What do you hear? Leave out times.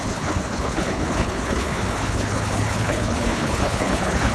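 R62A subway train moving along the elevated track past the platform: a steady rumble of steel wheels on rail, with a low hum and a few faint clicks scattered through it.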